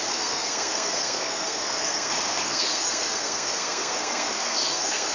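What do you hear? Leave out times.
Tobu Ryomo limited express train pulling away from the station platform and receding, a steady even noise.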